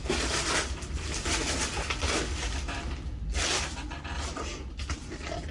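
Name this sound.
plastic wrap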